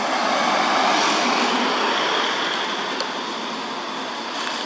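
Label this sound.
vehicle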